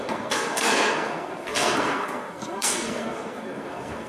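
Three sharp cracks of a foosball being struck hard by the rod figures and hitting the table, about a second apart, the first the loudest, each ringing on briefly in a large hall.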